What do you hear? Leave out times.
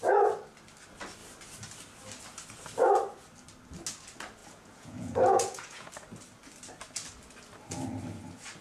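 Basset Artésien Normand puppies barking.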